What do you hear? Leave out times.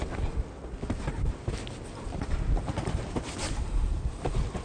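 Hoofbeats of a horse cantering on an arena's sand footing as it approaches and jumps a fence, heard as a string of soft irregular thuds.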